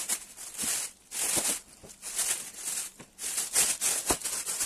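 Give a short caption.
Thin plastic bags being handled, crinkling and rustling crisply in repeated irregular bursts with short pauses between them.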